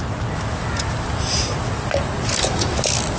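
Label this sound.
hand tools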